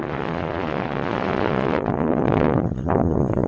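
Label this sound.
wind noise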